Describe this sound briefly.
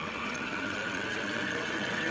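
Electric stand mixer running with its beater turning through cake batter in a steel bowl.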